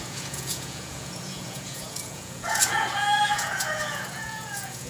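A rooster crowing once, a single long crow starting about halfway through and trailing off in pitch at its end, over a steady low hum.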